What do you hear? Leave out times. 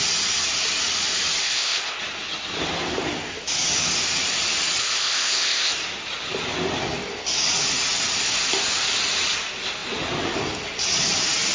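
Rug-cleaning spray wand going over a rug in repeated passes.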